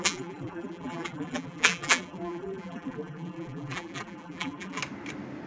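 Mechanical clicks and clacks of a 1970 Sony TC-20 car cassette player as a cassette is pushed home into its slot, described as an incredibly satisfying load sound, then more scattered clicks as its piano-key tape-direction buttons are handled. The loudest two clacks come about one and a half seconds in.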